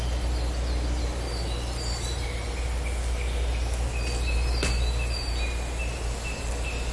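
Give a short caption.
Outdoor woodland ambience.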